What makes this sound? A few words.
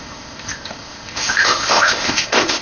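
chewing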